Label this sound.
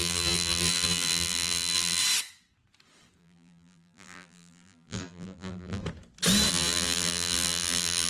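cordless ratchet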